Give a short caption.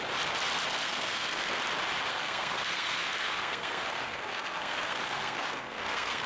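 Rushing wind noise on the microphone from the airflow of a paraglider in flight, loud and steady, swelling and easing.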